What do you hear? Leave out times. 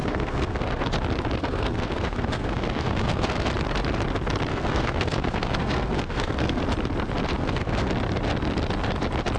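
Wind buffeting the microphone in an open-top 2019 Mazda Miata MX-5 at track speed, steady and loud, with the car's running noise underneath.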